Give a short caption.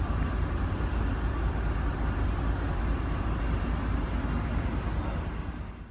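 Steady low rumble of a GE ET44C4 diesel locomotive's GEVO-12 engine idling at a standstill, heard inside the cab.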